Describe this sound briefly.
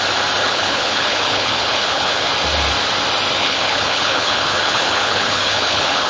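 Handheld hair dryer running, a steady rush of air over a low motor hum.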